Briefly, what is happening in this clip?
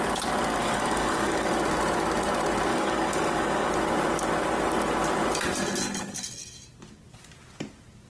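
Bell & Howell 245 Regular-8 movie projector running with a steady mechanical whirr.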